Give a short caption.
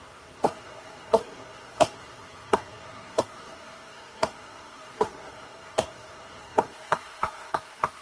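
A hatchet chopping a notch into a log.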